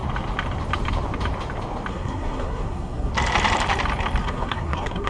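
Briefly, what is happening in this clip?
Skis sliding over groomed snow while towed up a platter surface lift, with a steady hiss.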